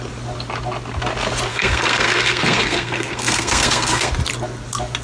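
Burrito wrapper crinkling and rustling as the burrito is handled, in irregular bursts that are busiest from about two to four seconds in.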